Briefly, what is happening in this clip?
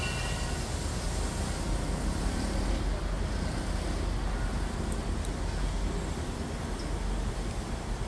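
Steady low rumble of heavy machinery engines at a construction site, where a crawler crane is holding up a tall rebar cage.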